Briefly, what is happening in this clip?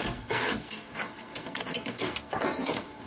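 Handling noise on a workbench.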